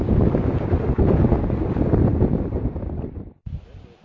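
Wind buffeting the microphone: a rough, low rumbling noise that fades steadily and cuts off shortly before the end.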